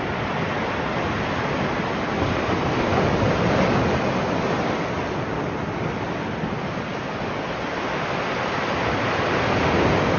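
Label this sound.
ocean waves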